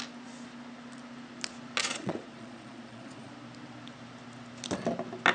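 Small plastic Lego pieces clicking and rattling as they are handled and pressed onto a model, in short clusters: one at the start, one about one and a half seconds in, and a longer one near the end.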